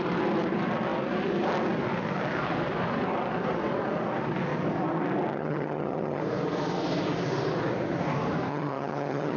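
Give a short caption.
Lockheed Martin F-35 fighter's single Pratt & Whitney F135 turbofan, loud and continuous as the jet flies its display and climbs away.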